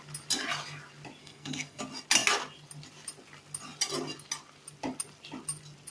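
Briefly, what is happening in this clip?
Metal spatula scraping and knocking against a pan while stirring chicken curry, in irregular strokes, over a low steady hum.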